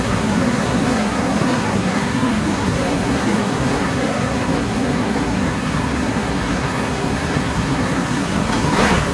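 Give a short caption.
Fully automatic horizontal hydraulic baler running, a steady hum from its hydraulic power unit over general machinery noise.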